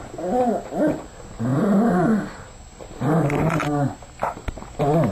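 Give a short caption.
Yorkshire terrier growling in play over its ball.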